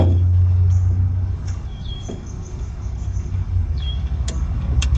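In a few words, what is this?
vehicle engine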